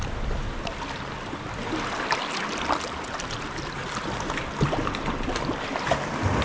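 Sea kayak paddle strokes: water splashing and dripping off the paddle blades, with many small scattered splashes over a steady wash of water.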